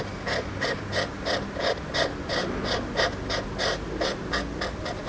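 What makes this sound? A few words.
breathing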